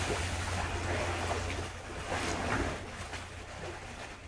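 Pool water splashing and sloshing as two people wade and lunge about in an above-ground pool, over a steady low rumble of wind on the microphone; it grows quieter in the second half.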